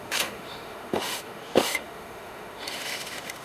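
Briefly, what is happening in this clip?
Steel pointing trowel scraping and tapping against concrete ridge caps and roof tiles as flexible pointing mortar is pressed in and smoothed: irregular sharp clicks and short scrapes.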